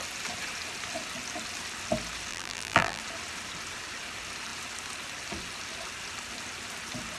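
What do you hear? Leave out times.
Grated tomato, carrot and beetroot sizzling in sunflower oil in a frying pan, a steady hiss, with a few short knocks.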